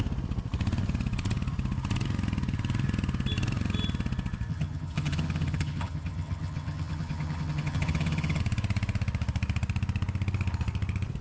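Royal Enfield Hunter 350's single-cylinder engine running with a close, even beat of firing pulses. It dips briefly about four and a half seconds in, then runs steadily.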